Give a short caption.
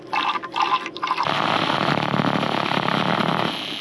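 Water being poured and splashed in a few short bursts.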